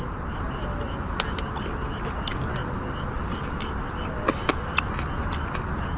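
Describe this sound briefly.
A person eating barbecued chicken by hand: irregular small clicks of chewing and handling the pieces, over a steady outdoor background hum.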